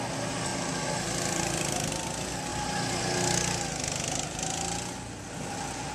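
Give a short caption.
Several go-kart engines running as the karts circle the track, a small-engine drone whose pitch rises and falls as they speed up and slow down.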